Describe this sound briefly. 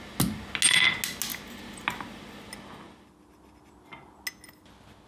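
Light hammer taps on hot steel against an anvil, many irregular ringing strikes, as the buckle tongue is bent around the buckle frame.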